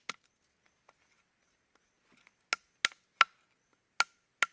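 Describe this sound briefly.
Twigs in a freshly lit campfire crackling with sharp pops.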